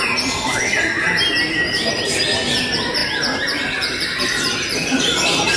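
Several white-rumped shamas (murai batu) singing at once in competition: a dense, unbroken run of quick whistles and falling chirps overlapping one another.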